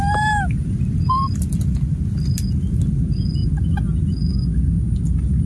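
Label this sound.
monkey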